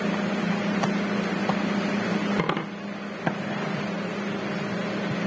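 A few light clicks and knocks as the meat grinder's switch box and metal housing are handled, over a steady hum and hiss.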